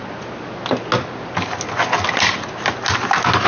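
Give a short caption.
Plastic clicks, snaps and key clatter of a Lenovo ThinkPad E550 keyboard being pried loose from its palmrest with a thin tool and lifted out, in irregular sharp taps.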